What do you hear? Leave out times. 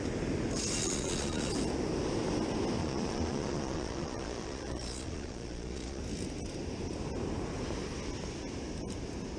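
Ocean surf washing up the beach, with wind buffeting the microphone.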